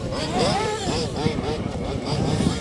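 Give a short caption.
Several radio-controlled cars running hard at once, their motors whining up and down in pitch as they are throttled on and off.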